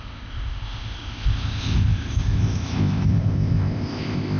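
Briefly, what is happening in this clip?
Jet engine of a MiG-21UM two-seat fighter trainer running at full afterburner on takeoff: a loud, steady rumble with a faint high whine that slowly falls in pitch.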